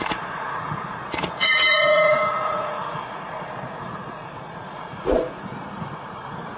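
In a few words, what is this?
helicopter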